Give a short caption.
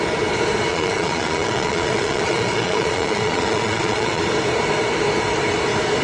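Hair dryer running steadily, drying a chinchilla's damp fur: a constant rush of air with a steady motor whine.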